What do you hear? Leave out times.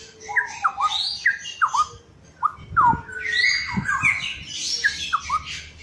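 Straw-headed bulbul (cucak rowo) singing: a long run of rich, liquid whistled phrases, quick notes gliding up and down, in bursts broken by brief pauses.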